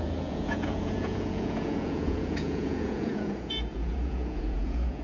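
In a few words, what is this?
motor grader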